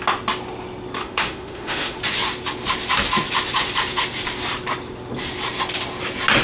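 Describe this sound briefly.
Coarse sea salt shaken from a shaker in quick runs of rattling ticks, the grains landing on a raw roast and a metal sheet pan.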